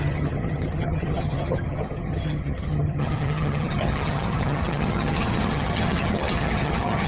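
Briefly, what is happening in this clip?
Truck engine idling with a steady low rumble as the tyre creeps over objects on the asphalt.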